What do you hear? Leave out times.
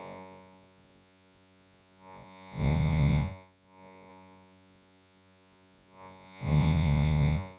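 A person snoring in a steady rhythm.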